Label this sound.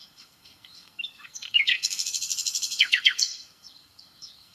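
songbird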